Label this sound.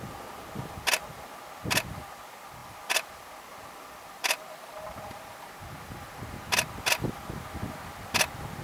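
camera shutter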